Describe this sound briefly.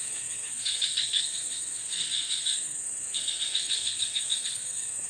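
Insect chorus.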